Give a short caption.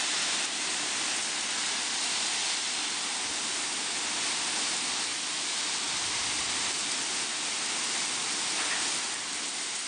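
Water jets from the spray nozzles of a railway bogie and wheelset washer, hissing steadily as they blast water and mist over the wheelset.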